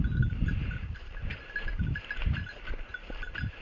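A small bell on a hunting dog's collar jingles in short, irregular rings as the dog moves through the grass, over a low rumble.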